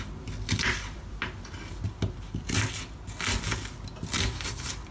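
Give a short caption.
Knife chopping onion on a wooden cutting board.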